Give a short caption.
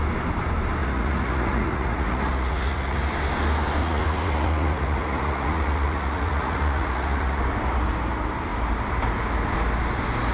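Steady road traffic noise.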